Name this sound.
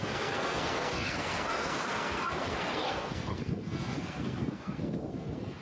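wind and waves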